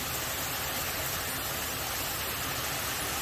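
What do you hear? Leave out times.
Rice-flour murukku deep-frying in hot oil, a steady sizzle as they cook toward golden brown.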